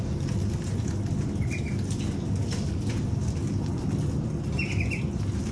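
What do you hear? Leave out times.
A young white duck peeping: short, high cheeps in small bursts.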